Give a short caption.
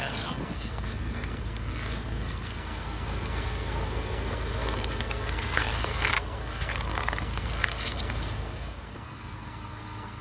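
A Bentley Continental Supersports' twin-turbo W12 engine idling as a steady low pulsing note, with voices in the background.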